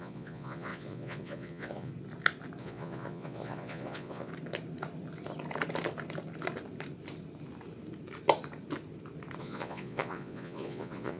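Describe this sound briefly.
Hands squeezing and kneading a wet, foam-covered bar of Sehat red soap in a basin of soapy water: continuous squelching and crackling of thick lather, with a few sharper louder pops.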